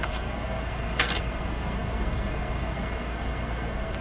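Steady low background hum throughout, with one short scratchy rip about a second in as tape is pulled off the guitar's headstock at the truss rod opening.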